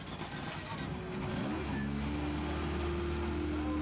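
Car engine revving briefly, then running at a steady pitch from about halfway through.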